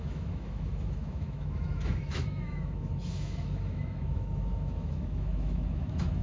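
Inside an Alstom NS-93 rubber-tyred metro car: a steady low rumble, with a sharp clunk about two seconds in and a short hiss of air a second later as the doors shut. A thin steady tone runs for a few seconds and a click comes near the end.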